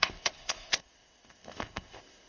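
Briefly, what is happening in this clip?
Hand-building work on a log shelter: rustling and scraping in dry soil, and many sharp clicks and knocks, some in quick runs, as peeled wooden poles are handled and set.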